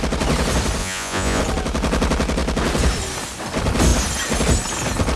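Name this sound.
gunfire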